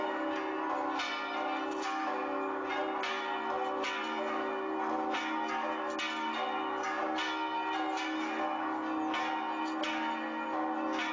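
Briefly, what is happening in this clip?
Church tower bells ringing a festive repique: several bells struck over and over in quick succession, their tones ringing on together, calling the faithful to Mass.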